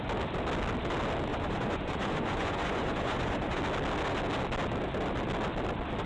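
Loud, steady wind buffeting the microphone from a moving military vehicle, with the vehicle's engine and road noise underneath.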